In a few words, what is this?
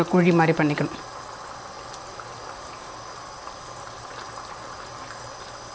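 voice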